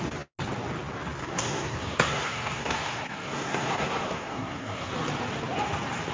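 Ice hockey rink sound during play: a steady hiss of skates and rink noise, with two sharp stick-and-puck clacks about one and a half seconds in and faint distant shouts. The sound cuts out completely for a moment about half a second in.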